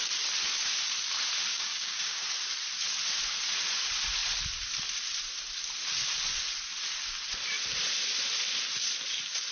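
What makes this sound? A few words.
rustling leaves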